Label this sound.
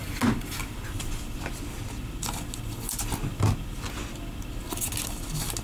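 card pack wrapper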